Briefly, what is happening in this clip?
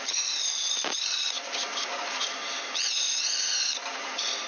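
Soapstone scratching along a steel pipe in short strokes, with light knocks of metal on the steel table.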